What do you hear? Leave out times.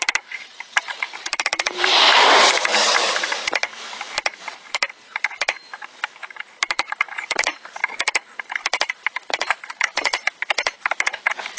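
Hammer tapping a narrow chisel into a wooden floorboard to cut away a notch: quick runs of sharp taps with short pauses between them.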